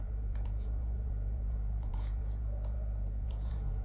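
A few faint, spaced clicks from a computer mouse or pen tablet while tools are picked and the writing is erased, over a steady low electrical hum.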